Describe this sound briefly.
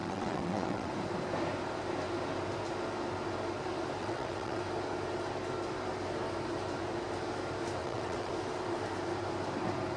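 Rome Metro Line C train running steadily along the track, heard from inside the front car: an even running and rail noise with a constant hum.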